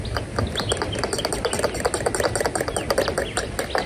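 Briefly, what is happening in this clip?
Wild birds calling faintly.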